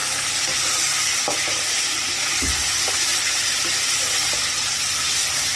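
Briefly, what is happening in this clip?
Chunks of meat sizzling and frying in hot oil in a wok, stirred with a metal spoon that clicks against the pan a few times.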